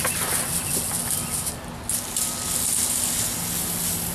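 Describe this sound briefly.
Hand-pumped garden sprayer misting water onto concrete.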